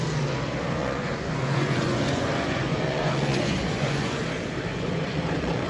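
Several dirt-track modified race cars' V8 engines running together as the cars circle the clay oval, a loud, steady engine noise throughout.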